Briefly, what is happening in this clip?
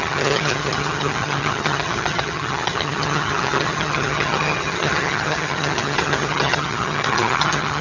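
10¼-inch gauge Bullock Pacific steam locomotive running steadily with its passenger train, heard from the carriage behind it: continuous running noise of the engine and wheels on the rails, with scattered short clicks and rattles.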